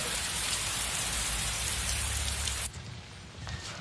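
Heavy rain falling, a dense steady hiss with a low rumble underneath, that cuts off suddenly about three seconds in, leaving quieter room tone.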